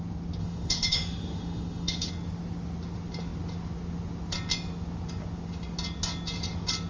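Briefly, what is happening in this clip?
Scattered light metallic clicks and clinks of steel flat washers and nuts being handled and threaded by hand onto bolts.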